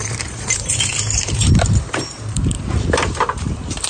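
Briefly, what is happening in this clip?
Irregular light metallic clinking and rattling, with a few duller knocks, over a steady low hum.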